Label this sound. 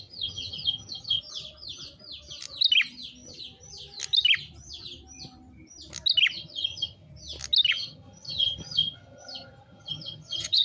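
songbird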